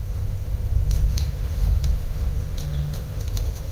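Guinea pig chewing fresh vegetables and lettuce: faint, crisp crunches at irregular intervals.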